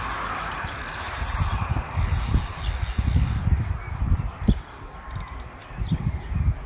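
Wind buffeting the microphone, with faint clicking and whirring of a spinning reel as a hooked fish is played on a bent feeder rod.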